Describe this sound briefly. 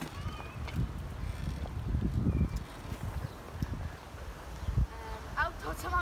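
Irregular low rumble and rattle of a four-wheel pedal cart rolling along a paved path, with wind buffeting the microphone.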